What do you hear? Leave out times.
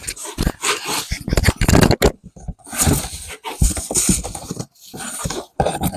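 Cardboard box flaps being pulled open and handled, with irregular scraping and rustling of the cardboard and packaging.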